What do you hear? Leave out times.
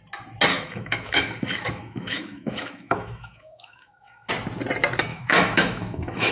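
Cutlery clinking and scraping against dinner plates while people eat, in irregular clusters of sharp clicks.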